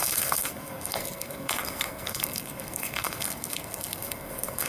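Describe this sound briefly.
Wooden chopsticks working a lump of sticky slime dough in a glass bowl: a dense run of small wet crackles and clicks, with the chopsticks now and then knocking the glass.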